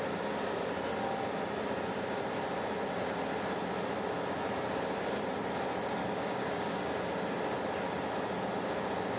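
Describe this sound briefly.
Steady engine-room machinery drone.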